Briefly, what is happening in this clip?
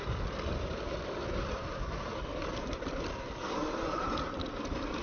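Sur-Ron 7 kW electric dirt bike being ridden.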